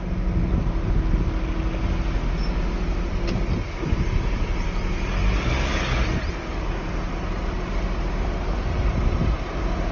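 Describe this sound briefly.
Vehicle engine and tyre noise heard from inside the cabin while driving over a dirt road, a steady low rumble.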